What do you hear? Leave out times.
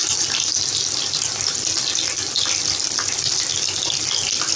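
Coated chicken drumsticks deep-frying in hot oil.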